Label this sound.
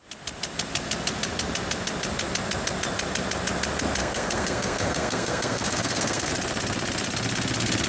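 machine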